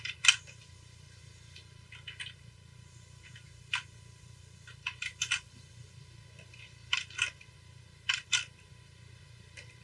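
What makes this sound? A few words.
computer clicks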